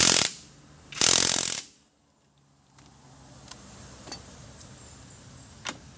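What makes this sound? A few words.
impact wrench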